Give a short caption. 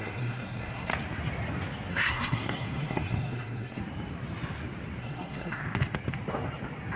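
Forest ambience: a steady high-pitched insect drone.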